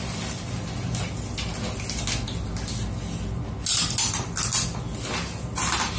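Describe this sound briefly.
Eating by hand at a table: scattered small clicks and rustles of food being handled.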